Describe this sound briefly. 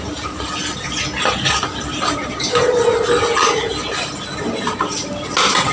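Paper and cardboard being handled: a firecracker wheel set into its small cardboard box and small cracker boxes picked up, with light rustles and taps.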